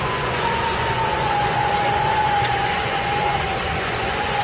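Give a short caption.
A streetcar riding along its tracks, heard from on board: a steady rumble.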